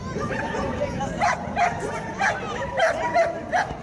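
A dog barking about six times in a quick, uneven series, roughly two barks a second, starting about one and a half seconds in, over crowd chatter.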